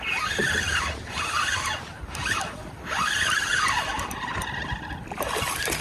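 Spinning reel whirring in several surges of a second or so as its handle is cranked and line is retrieved.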